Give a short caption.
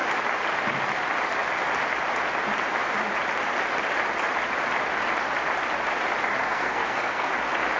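Large audience applauding steadily, a long unbroken ovation at the close of a speech.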